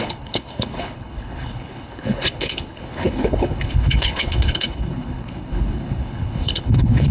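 Adjustable wrench clicking and scraping on a plastic drain pipe cap as it is unscrewed: a string of sharp clicks, with a low rumble in the middle and a louder one near the end.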